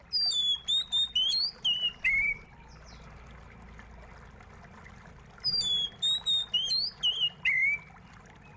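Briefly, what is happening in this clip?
Oriental magpie-robin (kacer) singing a short phrase of high whistled notes that ends in a falling slur.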